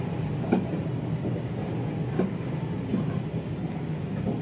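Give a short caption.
Steady low hum, with a few sharp taps of chicks pecking feed crumbs off the floor and a couple of faint, short high peeps.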